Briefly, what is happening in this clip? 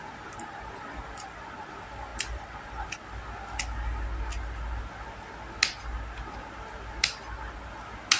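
Irregular plastic clicks and clacks of a QiYi Super Floppy 1x3x3 twisty puzzle as its faces are turned by hand.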